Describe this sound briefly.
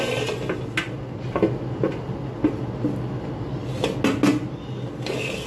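Wooden spatula stirring and turning chicken pieces in broth in an aluminium pressure cooker.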